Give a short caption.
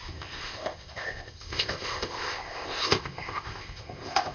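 Cardboard box and packaging being handled and pulled open: scattered rubbing, scraping and light knocks.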